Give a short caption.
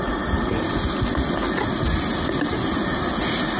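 Chopped sausage pieces sizzling in a hot cast iron skillet on a camp stove: a steady hiss with a few scattered crackling pops.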